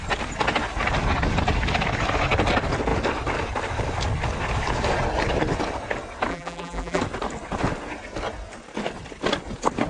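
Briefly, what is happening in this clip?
Mountain bike rolling down a dry dirt trail: tyres crunching over leaves and loose stones, with many sharp clicks and knocks as the bike rattles over bumps.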